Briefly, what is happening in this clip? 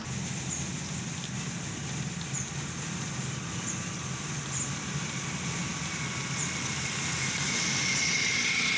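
A motor vehicle engine running steadily.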